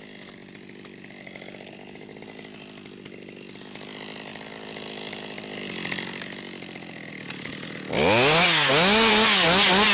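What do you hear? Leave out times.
Stihl MS 200T top-handle two-stroke chainsaw idling.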